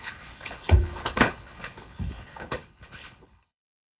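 Clothes being pushed by hand into the drum of a front-loading washing machine: a dull thump about a second in, then several light knocks and rustles. The sound cuts off suddenly near the end.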